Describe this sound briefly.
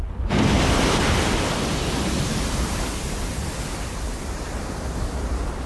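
Rushing outdoor ambience noise over a low steady rumble.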